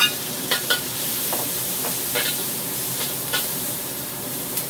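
Oil sizzling in a wok as dried shrimp, garlic, chili and julienned carrot stir-fry. A metal spatula gives several sharp clinks and scrapes in the first second, scraping the carrot out of a ceramic bowl into the wok. A few more stirring scrapes follow against the sizzle.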